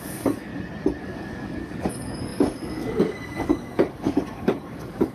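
Two coupled Class 377 Electrostar electric multiple units rolling slowly into the platform, their wheels knocking over rail joints and pointwork in an uneven series of clunks, with a thin high wheel squeal that fades out about halfway.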